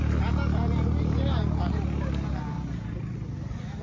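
A motor vehicle's engine running at a steady pitch, a low hum that fades away over the few seconds, with people's voices faint beneath it.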